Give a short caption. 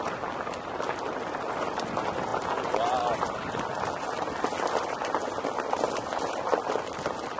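Car tyres rolling over a loose gravel road: a steady crunch with many small stones clicking and popping under the tread.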